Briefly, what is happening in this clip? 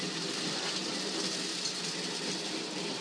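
Motor-driven maize sheller running steadily under load as husked corn cobs are fed in and stripped of their kernels, a continuous dense mechanical noise.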